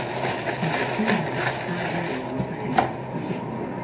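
Plastic bread bag crinkling as hamburger buns are wrapped back up, over a steady frying sizzle from a burger in the pan, with a sharp click about three seconds in.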